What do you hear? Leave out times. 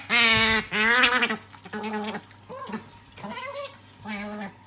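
Asian small-clawed otter squealing over and over, each call a wavering, quavering cry, in runs with short gaps between them.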